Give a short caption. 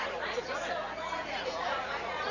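Overlapping chatter of many party guests talking at once, with no single voice standing out, over a steady low hum.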